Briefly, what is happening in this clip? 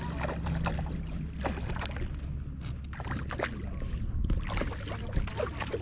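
Steady low motor hum with scattered light knocks and water sounds over it.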